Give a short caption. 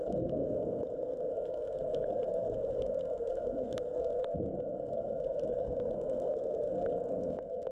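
Underwater sound picked up by a camera's microphone while submerged: a steady muffled rushing with many scattered sharp clicks throughout.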